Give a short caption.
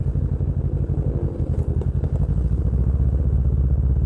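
Kawasaki Ninja 650 parallel-twin engine breathing through an Arrow aftermarket exhaust, running steadily while riding.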